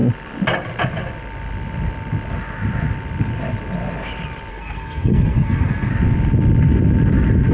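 Wind buffeting the microphone: an irregular low rumbling gust that sets in about five seconds in and keeps growing. Just before it, a short run of quick high chirps.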